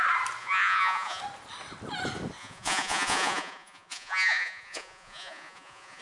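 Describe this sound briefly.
BB guns firing.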